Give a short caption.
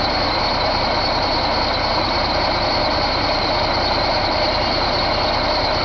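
Cummins ISX15 inline-six diesel engine running steadily at one speed, with a steady high-pitched whine over it.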